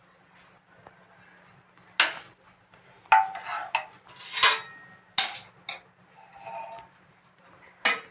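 A metal ladle knocking and scraping against a pressure cooker and a steel plate as khichdi is served out, a string of irregular metallic clinks and scrapes. A faint steady low hum runs underneath.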